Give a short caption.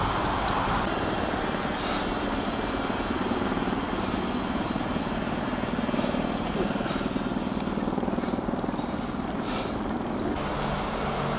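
Steady rush of wind on the camera microphone and mountain-bike tyres rolling on a paved path while riding.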